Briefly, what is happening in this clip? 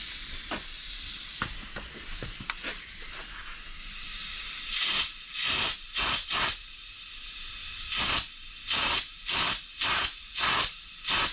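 Compressed-air blow gun giving quick runs of short, sharp blasts of hiss, with a fainter steady hiss between them.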